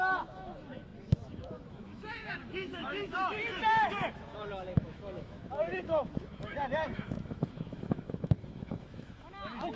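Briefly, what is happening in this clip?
Several high-pitched voices shout and call out in quick succession during rugby play, with no clear words among them.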